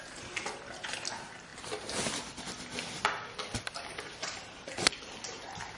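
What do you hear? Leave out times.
Golden retriever chewing raw carrot: wet chomping broken by irregular sharp crunches.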